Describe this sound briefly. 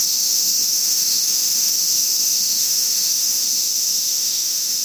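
Cicadas singing in chorus: a steady, high-pitched buzzing drone that slowly fades out.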